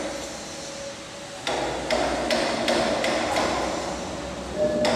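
Repeated hammer blows, about two to three a second, each followed by a short ringing tone; they pause for about a second and a half soon after the start, then carry on.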